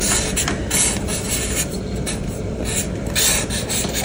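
Sharpie fine-point marker drawing on paper: a run of short scratchy strokes that start and stop every fraction of a second, with brief pauses between them.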